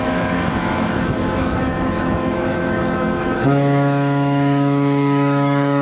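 Ships' horns sounding: several steady horn tones overlap over a noisy background. About three and a half seconds in, a loud, deep horn starts suddenly and holds steady to the end.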